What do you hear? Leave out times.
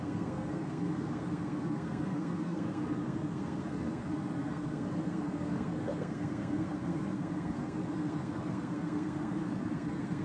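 Kitchen range hood extractor fan running with a steady motor hum and rush of air.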